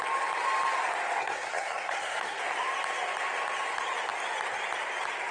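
Large audience applauding steadily, many hands clapping together, with individual nearby claps standing out sharply.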